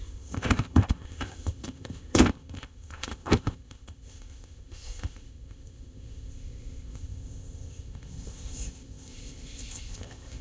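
Clicks and knocks from an OBD-II scan tool's cable and plastic connector being handled, most of them in the first half, over a steady low rumble.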